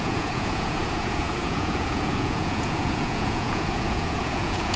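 Steady rushing noise with a deep rumble, like air buffeting the microphone, with a couple of light clicks near the end as a stainless steel mixer jar is handled.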